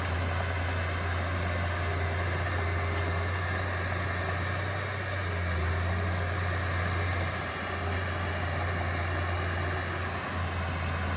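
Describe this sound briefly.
Diesel engine of a Mitsubishi BD2F bulldozer running steadily with a deep, even hum, dipping slightly a few times.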